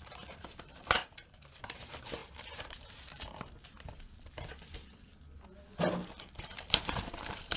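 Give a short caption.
Plastic shrink wrap being torn and crinkled off a sealed trading-card hobby box by hand. Steady rustling is broken by a few sharp snaps.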